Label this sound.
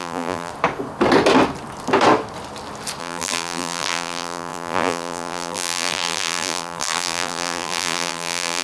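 bumper cover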